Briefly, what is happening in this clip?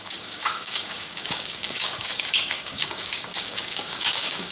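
Dogs resting close by, making many irregular small clicks and smacks without a steady rhythm.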